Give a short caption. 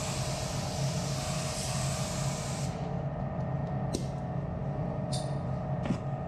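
Gravity-feed spray gun hissing steadily with compressed air as it lays a thin coat of epoxy primer.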